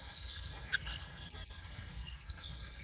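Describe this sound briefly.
High chirping animal calls over a steady low hum.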